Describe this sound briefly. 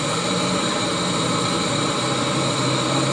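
Gas canister stove burning steadily, its flame giving an even hiss, with a faint low hum underneath.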